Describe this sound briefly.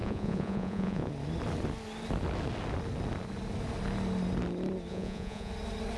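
3DR Solo quadcopter's motors and propellers whining and buzzing steadily, picked up by the GoPro riding on the drone. The pitch rises, dips and wavers as the motor speeds change, with a few brief drops in level.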